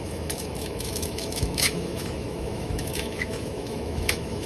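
Light, scattered clicks and taps from a spoon and moringa leaves being worked into a pot of curry, over a steady low background hiss.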